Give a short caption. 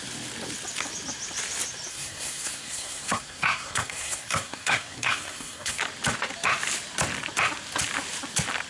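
Cleaver chopping leafy greens on a wooden cutting board.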